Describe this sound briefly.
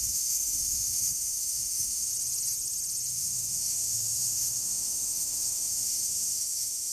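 Large brown cicadas (abura-zemi) singing up close, a continuous high-pitched sizzling buzz.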